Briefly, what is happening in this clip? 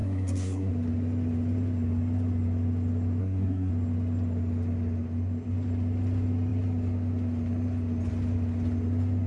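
Scania truck's diesel engine running steadily under way, heard from inside the cab.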